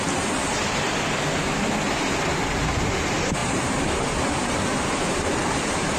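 Heavy rain pouring down in a steady, even hiss, with one brief tap about three and a half seconds in.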